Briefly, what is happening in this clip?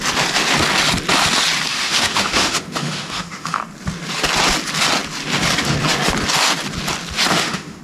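Paper towel rustling and crinkling in the hands as small metal parts are rubbed and patted dry, in a string of short irregular scrunches.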